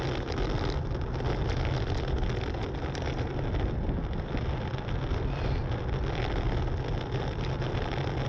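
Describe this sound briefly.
Steady wind rush and low rumble on a bicycle-mounted camera's microphone while riding at about 20 mph.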